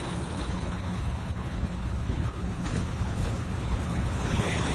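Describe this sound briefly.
Amtrak Pacific Surfliner train rolling slowly through a station: a steady low diesel rumble, with hissing noise from the moving cars swelling a few times.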